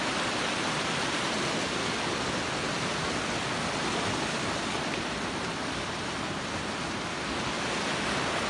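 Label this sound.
stream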